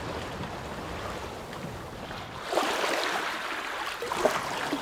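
Water rushing and splashing along a sailing yacht's hull as it moves under sail, with low wind rumble on the microphone. The splashing grows louder a little past halfway.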